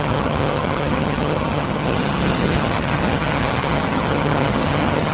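Steady rush of wind and surf on an ocean beach, with wind buffeting the microphone in uneven low rumbles.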